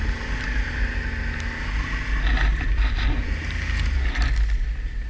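Snowmobile running along a trail: a low engine rumble with a steady high whine from the drive. Between about two and four seconds in, a rough rushing, brushing noise joins it as the sled pushes through snow-covered branches.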